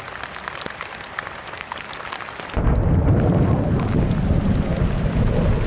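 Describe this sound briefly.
Scattered light ticks and rustling.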